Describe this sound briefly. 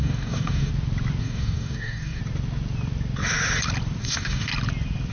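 Water buffalo wallowing in a muddy pool.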